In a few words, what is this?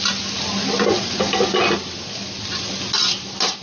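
frying onions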